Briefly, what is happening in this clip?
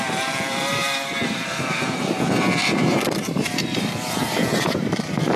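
Dirt bike engine running on the track.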